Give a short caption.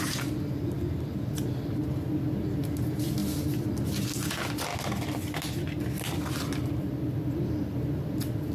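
Paper sticker sheets and planner pages being handled, crinkling and rustling, with scattered light clicks and taps as stickers are peeled off with tweezers and pressed down. A steady low hum runs underneath.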